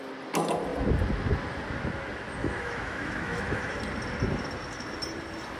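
Large Caterpillar wheel loader's diesel engine running steadily while it holds a steel rotor slung on chains from its bucket, with a sharp click about half a second in.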